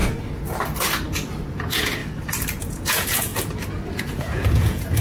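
Irregular clicks and knocks of kitchen containers and utensils being handled on a countertop, the sharpest about one and a half seconds in, with a couple of dull thumps near the end.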